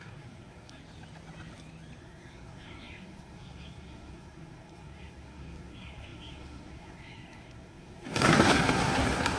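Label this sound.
pigeon flock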